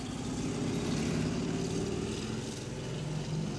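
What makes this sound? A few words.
car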